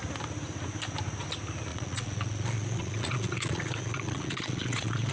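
A person chewing and tearing roasted chicken, with scattered crackly clicks that come thicker in the second half. A steady low hum runs underneath.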